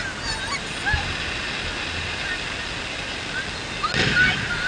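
Aerial firework shells bursting: a dull low thump about a second in and a sharp bang about four seconds in, the loudest sound, with a brief rumble after it. Short high calls sound scattered throughout.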